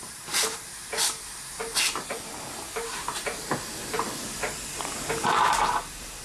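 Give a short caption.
Castle Products Model B toy steam engine being turned over by hand at the flywheel.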